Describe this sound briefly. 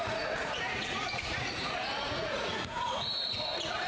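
Basketball game in a gym: overlapping voices of players and spectators throughout, a basketball dribbling on the hardwood court, and several short high-pitched squeaks.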